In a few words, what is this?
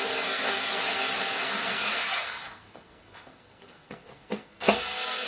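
power screwdriver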